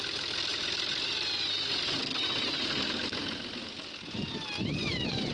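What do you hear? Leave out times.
New Holland 480 tractor's three-cylinder diesel engine running as the tractor drives off.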